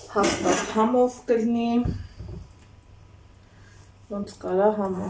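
A woman talking in short phrases, with a dull low thump about halfway through.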